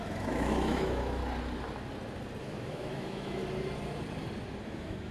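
Small motor scooter engine running, swelling louder for about a second from just under half a second in as it revs and pulls away, then settling to a steady drone. A single sharp knock right at the end.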